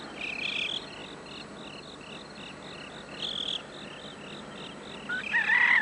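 Crickets chirping at night in a steady rhythm, about three chirps a second, with a few louder chirps among them. Near the end a loud whistling tone rises and then holds steady for about a second.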